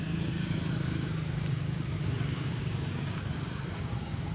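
Steady low rumble of background vehicle engine noise with a faint hiss over it.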